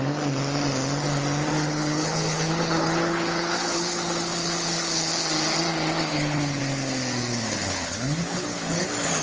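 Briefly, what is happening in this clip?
Diesel pickup truck engines at full throttle pulling a weight-transfer sled, a steady high-revving note.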